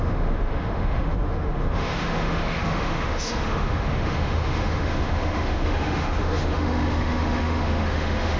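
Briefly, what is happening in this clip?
Straight-piped Detroit Diesel 12V71, a two-stroke V12 exhausting through dual 6-inch straight stacks on a loaded 1975 Peterbilt, running steadily under load. It is heard from a following car through the windshield, mixed with road and wind noise.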